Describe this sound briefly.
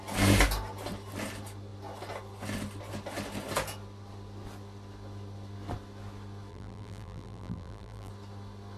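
Fabric rustling and sliding as the layers of a pillow cover are handled and lined up at an industrial sewing machine, over a steady low hum.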